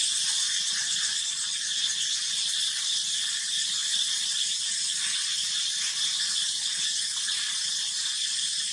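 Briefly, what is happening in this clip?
Steady, high-pitched drone of insects with no break.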